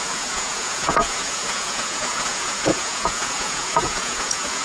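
Wooden knocks as short cut log pieces are set down and shifted against each other on a log frame, about eight irregular knocks with the loudest about a second in. A steady high insect drone runs underneath.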